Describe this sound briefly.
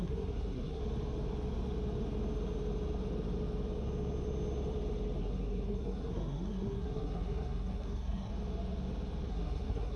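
Agusta AW119 helicopter's single Pratt & Whitney PT6B turboshaft engine running steadily at low power on the ground, a constant whine over a low rumble, heard from inside the cockpit.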